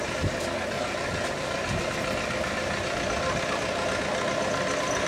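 Vehicle engine running steadily, an even drone that holds the same pitch throughout.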